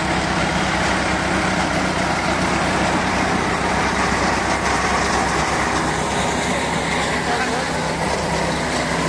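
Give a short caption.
Eicher 333 35 HP diesel tractor engine running steadily under load, driving a wheat thresher, with the thresher's continuous mechanical noise mixed in.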